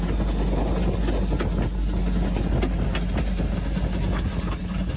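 Wa-class steam tank locomotive running slowly, heard from on board at the front of the engine: a steady low rumble with knocks and clanks at irregular intervals.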